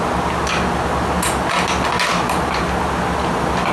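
A handful of sharp clicks and light knocks at uneven intervals as the metal beaters are pushed into an electric hand mixer and the mixer is handled, over a low steady hum.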